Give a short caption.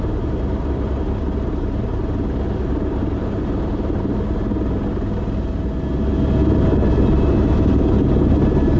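Airbus H125 helicopter running.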